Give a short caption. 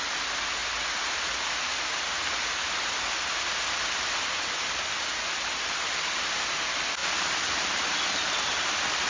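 Steady rainfall, growing gradually heavier.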